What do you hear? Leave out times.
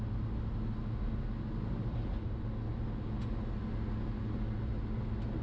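Cab interior of a 1970 Chevy C10 pickup on the move: its straight-six engine running steadily with road noise, a constant loud drone.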